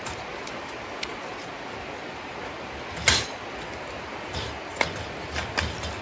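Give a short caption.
Scattered light clicks and clinks of camping cooking gear being handled and set down.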